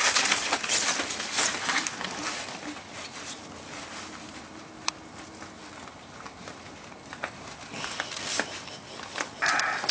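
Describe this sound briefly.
Dobermann puppies scrambling in and out of a fabric play tunnel: crinkling rustle of the tunnel's fabric and scattered light clicks of paws on the patio.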